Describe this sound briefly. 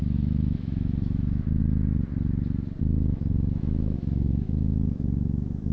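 Domestic cat purring close to the microphone.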